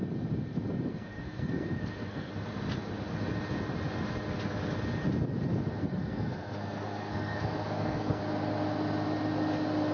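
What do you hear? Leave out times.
Deutz-Fahr tractor running steadily under load while it works the soil with a Grimme GR 360 rotary tiller, with wind rushing over the microphone.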